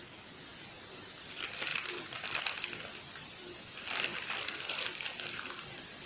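Plastic wrapper of a Mie Sedaap Kari Spesial instant-noodle packet crinkling as it is handled, in two bursts of about two seconds each.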